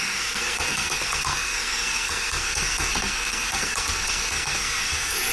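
Typing on a computer keyboard: a faint run of irregular key clicks starting about half a second in and stopping about a second before the end.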